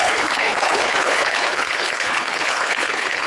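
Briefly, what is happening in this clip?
Audience applauding.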